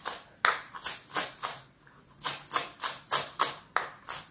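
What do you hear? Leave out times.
Kitchen knife chopping fresh green herbs on a wooden cutting board.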